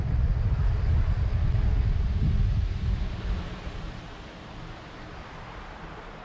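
Wind buffeting the microphone of a camera on a moving e-mountain bike: a heavy low rumble that eases off about two and a half seconds in, leaving a softer hiss.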